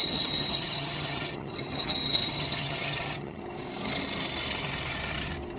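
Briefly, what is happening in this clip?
Gouge cutting the inside of a spinning walnut bowl on a wood lathe: a rough scraping hiss of wood being cut, broken by frequent brief gaps.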